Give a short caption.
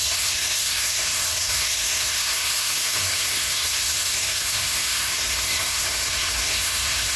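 Crushed ginger, garlic and green chilli hitting hot oil in a kadai and frying with a steady sizzle that starts suddenly.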